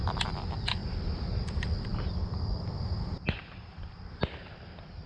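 Steady high drone of insects in a sunflower field, with knocks and rustling in the first three seconds. Two sharp cracks about a second apart come near the end.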